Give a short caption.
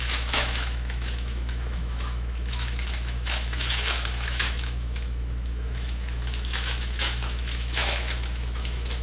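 Foil wrappers of Bowman baseball card packs crinkling and tearing as packs are ripped open and cards handled, in irregular crackles and rustles. A steady low hum runs underneath.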